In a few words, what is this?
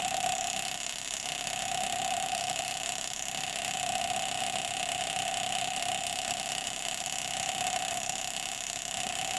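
machine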